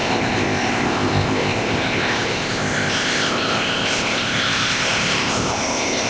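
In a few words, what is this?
turboprop airplane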